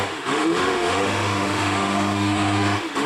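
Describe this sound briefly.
Engine of a rough-terrain forklift fitted with a bucket, revving up and down over and over as it drives and maneuvers.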